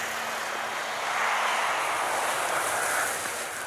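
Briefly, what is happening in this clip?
A car engine revving hard while the car slides on snow and ice.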